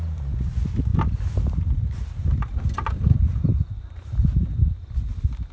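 A Chevy Blazer dragged through tall grass and brush on a tow strap: a low rumble with many sharp crackles and snaps of breaking vegetation.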